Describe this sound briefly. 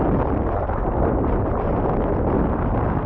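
Wind buffeting the microphone.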